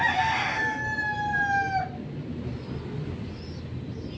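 A rooster crowing once: a single long call of nearly two seconds, its pitch sliding slightly down near the end.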